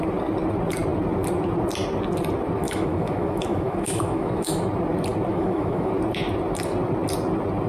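A woman chewing and biting soft banana, with wet lip smacks and mouth clicks at irregular moments, the sharpest about four seconds in. A steady low hum runs underneath.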